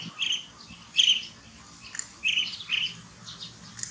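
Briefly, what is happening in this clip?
Many short, high-pitched chirps in quick succession, from small animals.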